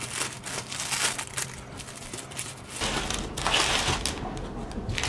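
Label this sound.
plastic bag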